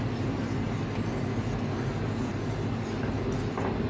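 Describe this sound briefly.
Wire whisk stirring creamy soup in a stainless steel pot.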